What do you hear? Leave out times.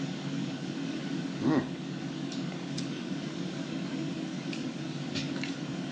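Cosori Turboblaze air fryer running with chips cooking: its fan gives a steady hum.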